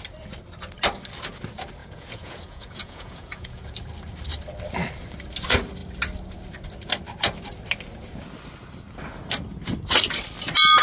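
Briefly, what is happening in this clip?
Scattered clicks and light metallic clinks of a fuel filter and its fuel-line clips being handled and pulled loose.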